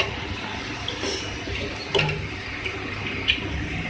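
Samosas deep-frying in hot oil with a steady sizzle. A metal spoon clicks against the metal pan a few times as a fried samosa is lifted out.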